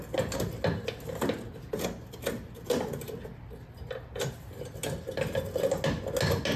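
Irregular light clicks and ticks as a screwdriver works the small screws of a car headlight's retaining ring. Metal clinks come as the ring and sealed-beam headlight loosen, and they grow thicker near the end.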